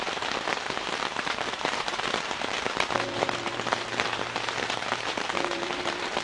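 Heavy rain falling steadily, a dense patter of drops striking close by.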